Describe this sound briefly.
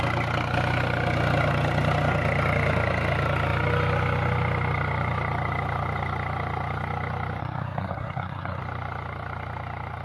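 Swaraj 735 FE tractor's three-cylinder diesel engine running steadily under load while it pulls a reversible plough through the soil.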